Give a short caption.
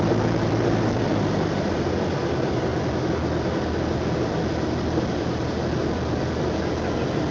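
Cessna 172's piston engine and propeller droning steadily, heard from inside the cabin.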